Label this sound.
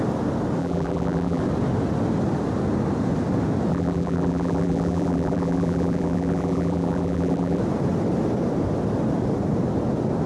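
wind and surf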